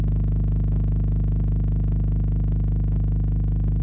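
A loud, steady, low single-frequency test tone played through the Earthquake Supernova MKVI-15 dual 15-inch subwoofer while its gain is being turned up to set the subwoofer level.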